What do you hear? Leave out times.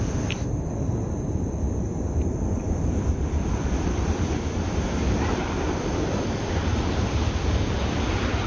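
Lion Air twin-engine widebody jet airliner rolling down the runway just after landing, its engines giving a loud, steady low rumble, with wind buffeting the microphone.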